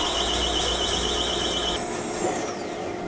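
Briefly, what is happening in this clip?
Large 4.5-horsepower resaw bandsaw cutting through a green log bowl blank.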